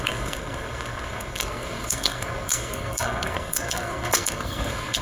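Close-up eating noises: scattered sharp clicks and smacks from chewing and from fingers pulling apart a head-on shrimp, loudest about two and a half and four seconds in, over a low steady hum.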